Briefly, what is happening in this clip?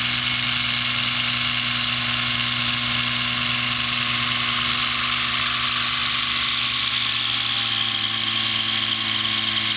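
Avid Flyer ultralight's Rotax 532 two-stroke twin engine and propeller running steadily at low taxi power, its pitch drifting slightly up and down.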